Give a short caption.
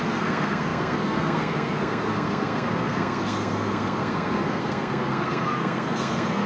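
Steady road noise of a car driving, heard from inside the cabin: an even rush of tyre and engine noise with a low hum underneath.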